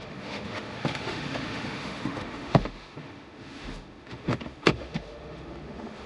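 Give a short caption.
Getting out of a BMW iX3: a few clicks and knocks from the door and its handle.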